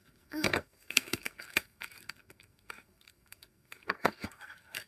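Small cardboard product box being handled and opened by hand: irregular sharp clicks and papery rustles of the packaging, clustered in the first couple of seconds and again near the end.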